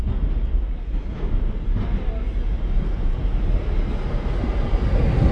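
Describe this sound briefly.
New York City Q subway train in motion, a steady low rumble from the car and tracks.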